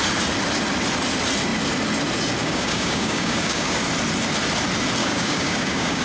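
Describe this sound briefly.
Freight wagons rolling past at speed: a steady rumble of steel wheels on rail, with clickety-clack over the rail joints and a faint high ringing note at times.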